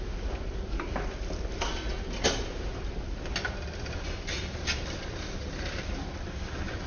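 Sharp metallic clicks and clatter of buffet handling: a ladle in a soup warmer and the metal door of a toaster oven being pulled open. The loudest click comes about two seconds in, over a steady low rumble from the ship.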